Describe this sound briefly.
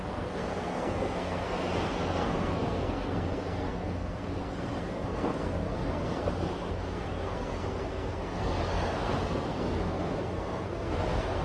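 Surf washing over the jetty's rocks, swelling and falling back several times.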